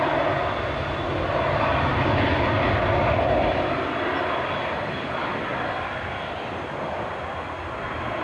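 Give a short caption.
Twin turbofan engines (Pratt & Whitney Canada PW545) of a Cessna Citation XLS business jet whining and rumbling as it spools up for takeoff.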